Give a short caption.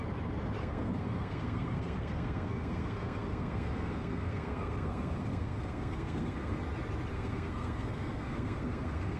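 Keikyu New 1000 series electric train running steadily at speed, heard from inside the driver's cab: the even rumble of wheels on rail, with some clickety-clack.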